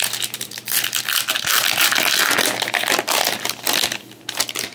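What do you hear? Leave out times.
A Topps Merlin Chrome soccer card pack's wrapper being torn open and crinkled by hand.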